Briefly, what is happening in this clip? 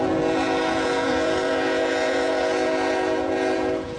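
CSX intermodal train's locomotive horn blowing for a grade crossing.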